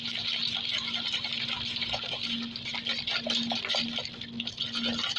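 Cocktail shaker shaken hard, its contents sloshing and rattling with many quick clicks; the shaking stops abruptly at the very end.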